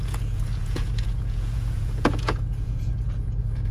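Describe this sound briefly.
Steady low hum of a car's engine idling, heard inside the cabin, with a few short sharp crackles as a crispy fried chicken wing is pulled apart and eaten.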